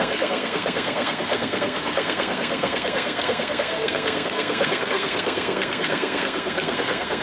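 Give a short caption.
High-speed automatic toffee packing machine running steadily, with a rapid, even mechanical clatter.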